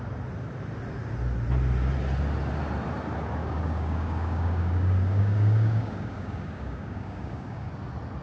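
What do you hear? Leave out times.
Road traffic.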